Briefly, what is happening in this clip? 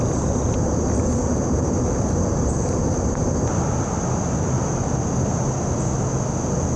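Insect chorus, a steady high-pitched drone, over a low, even background rumble.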